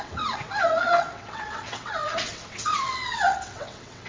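Young puppies whimpering and whining: a string of high calls, several sliding down in pitch, with the longest about three seconds in.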